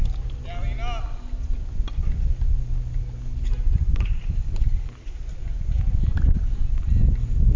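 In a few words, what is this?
tennis ball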